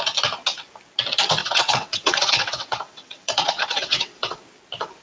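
Typing on a computer keyboard: quick runs of keystrokes with short pauses between them, stopping about five seconds in.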